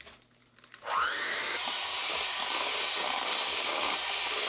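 Electric hand mixer switched on about a second in, its motor whining up to speed and then running steadily as its beaters mix eggs and sugar in a plastic bowl.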